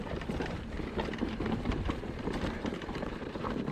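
Mountain bike riding down a dirt trail: a steady, noisy rumble with many small clicks and rattles from the bike over the ground.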